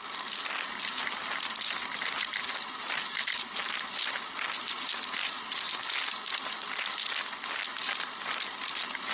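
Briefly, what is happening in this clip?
Irregular crackling and clicking over a steady hiss from a bike-mounted camera rolling over asphalt, road vibration coming through its mount.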